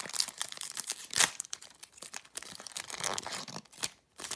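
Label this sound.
card pack wrapper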